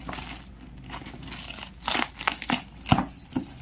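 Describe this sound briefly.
Packaging wrapping being rustled and crinkled by hand as a shoe box is handled and freed from it, irregular throughout.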